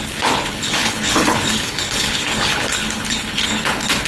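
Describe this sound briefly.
Oil sizzling and crackling steadily around spice-coated boiled egg halves shallow-frying in a nonstick pan. Scattered sharp pops and the clink of steel spoons against the pan come through as the pieces are lifted out.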